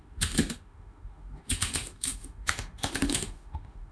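Typing on a computer keyboard: short runs of keystroke clicks, one about half a second in, then a longer run through the second half.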